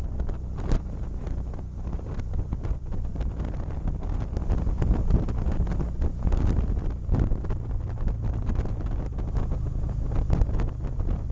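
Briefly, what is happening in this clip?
Wind buffeting the microphone of a camera on a moving motorcycle, over the rumble of its engine.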